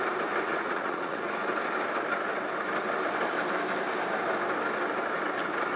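Vertical milling machine face-milling a metal block with a rose cutter: the spinning cutter scrapes steadily across the surface over the running of the spindle and motor.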